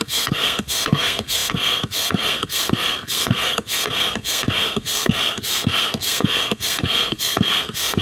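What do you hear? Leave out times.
Stand-up hand pump inflating an inflatable stand-up paddle board: a quick, even rhythm of hissing air strokes as the handle is worked up and down.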